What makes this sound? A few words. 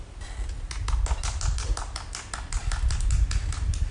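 bird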